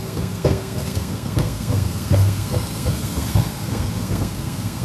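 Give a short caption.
Pork and carrot pieces sizzling in a non-stick wok while a spatula stirs them, with scattered knocks and scrapes of the spatula against the pan.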